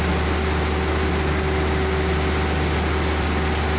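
Palm oil mill machinery running steadily at the cracked-mixture elevator's chain drive: a continuous low hum with a steady mid-pitched tone over it and an even mechanical hiss.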